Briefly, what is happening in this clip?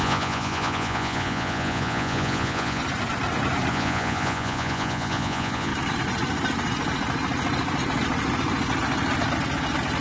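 Rice thresher running steadily, driven by its small stationary diesel engine, with the engine's chug mixed into the dense noise of the threshing drum as rice straw is fed through.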